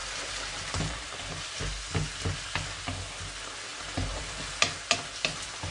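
Chopped vegetables sizzling in a frying pan while a wooden spatula stirs them, the steady sizzle broken by sharp knocks of the spatula against the pan, the loudest in a quick run in the second half.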